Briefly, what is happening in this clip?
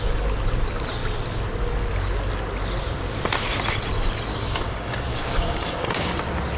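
Small green gift box being handled and opened in the hands.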